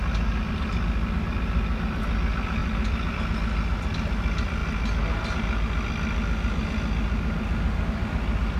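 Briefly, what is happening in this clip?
Steady low engine drone of a passing container ship's engine.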